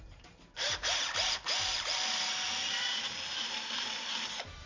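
Cordless drill boring a hole through a black plastic part held in a bench vise. A few short trigger pulses, each spinning up, start about a second in, then one steady run of about two and a half seconds stops shortly before the end.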